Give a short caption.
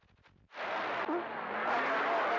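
CB radio receiver on channel 28 (27.285 MHz) picking up skip.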